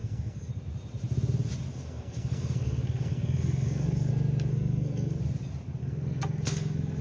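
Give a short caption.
Street traffic: motorcycle and car engines running past, swelling and fading, with a few sharp knocks.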